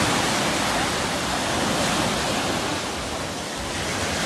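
Sea waves breaking and washing up on the shore, a steady surf noise that eases slightly about three seconds in.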